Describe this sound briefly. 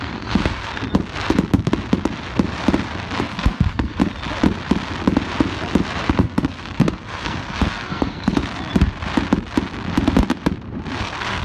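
Fireworks display: aerial shells bursting in quick succession, a dense, continuous run of bangs over crackling.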